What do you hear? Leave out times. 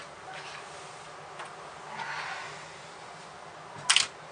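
Light clicks and taps of a screwdriver and small parts on a PlayStation 5's plastic housing as it is taken apart.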